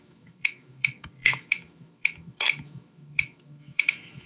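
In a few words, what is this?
computer clicks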